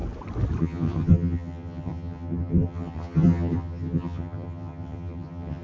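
Strong wind buffeting the microphone over choppy waves lapping an inflatable boat, a steady low rumble broken by a few brief low thumps about one, two and a half and three seconds in.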